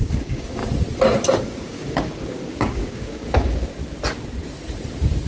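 Footsteps climbing concrete stairs: a run of short, sharp steps, about one and a half a second, that ends a little after the middle.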